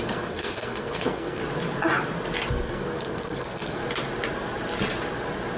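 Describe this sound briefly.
Scattered small clicks and crinkles of plastic wrap as fingers pick at the taped, sticky plastic around a rolled diamond-painting canvas.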